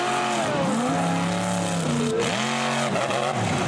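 Mega truck's big engine revving hard under throttle, its pitch rising and falling back about four times as the driver works the pedal.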